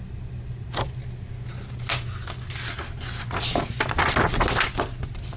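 Two light taps, then the page of a paperback picture book being turned, rustling and crackling, loudest about four to five seconds in.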